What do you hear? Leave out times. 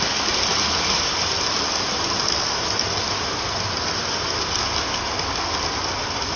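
OO gauge model train running past: the locomotive's electric motor whining and the wheels rumbling along the track, swelling as the coaches pass close by and fading as the train moves away, with a few sharp clicks from the track.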